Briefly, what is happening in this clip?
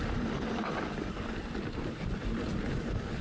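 Mountain bike descending rough dirt singletrack at speed: tyre rumble and rattling with scattered sharp knocks over rocks, under steady wind noise on the microphone.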